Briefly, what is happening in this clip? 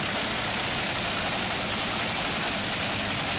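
Top Fuel dragster's supercharged nitromethane-burning Hemi V8 running during a pit warm-up. It is very loud and steady, with no rise or fall in revs.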